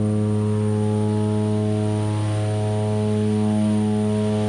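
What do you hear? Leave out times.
Propeller plane's engine and propeller running at take-off power through the take-off and climb, heard from inside the cockpit as a loud, steady, low drone with strong overtones.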